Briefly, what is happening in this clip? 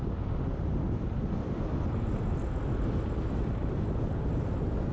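Steady wind buffeting on the microphone and road rumble from a vehicle driving along a road.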